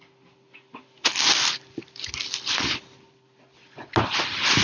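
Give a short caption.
Stiff pages of a large hardback picture book being turned and handled, the paper rustling in a few bursts.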